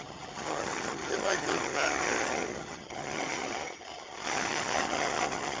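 Steady rushing noise from fast movement down the mountain, with a voice calling out briefly about one to two seconds in.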